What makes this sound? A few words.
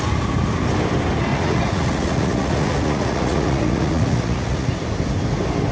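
tram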